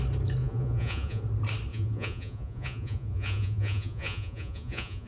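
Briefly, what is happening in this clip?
Scissors snipping through hair as bangs are trimmed.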